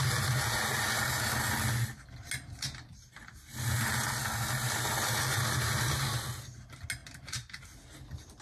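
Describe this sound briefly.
HO scale Tyco/Mantua 4-6-0 steam locomotive model running on its track.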